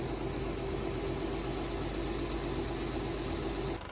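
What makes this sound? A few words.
engine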